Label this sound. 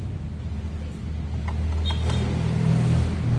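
motor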